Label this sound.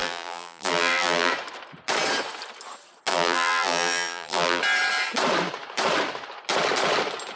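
handgun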